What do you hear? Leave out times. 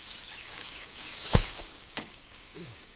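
A steady, high-pitched drone of insects, with scattered knocks and thumps as potted oil palm seedlings are set down on a pickup truck's bed.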